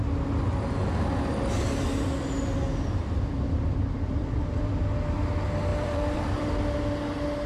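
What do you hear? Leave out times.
Class 170 Turbostar diesel multiple unit at a station platform: its underfloor diesel engines run with a steady hum over a heavy rumble that dies away just past the midpoint.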